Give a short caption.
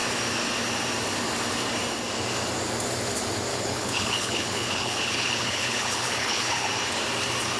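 Steady machinery noise of a meat-processing line, with a high steady whine that drops out briefly and returns, and a few faint clicks.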